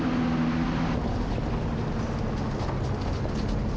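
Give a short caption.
Toyota LandCruiser 80 series engine running as the four-wheel drive is driven along a rutty dirt track, with steady road and body noise.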